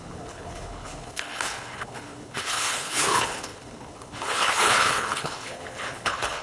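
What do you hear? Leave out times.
A box of dry spaghetti being opened and handled: a few sharp clicks and taps, and rustling swishes as the pasta is pulled out of its packaging.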